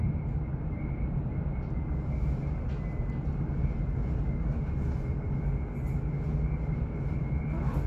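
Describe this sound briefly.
Passenger train running at speed, heard from inside the carriage: a steady low rumble with a thin steady high whine and occasional faint clicks.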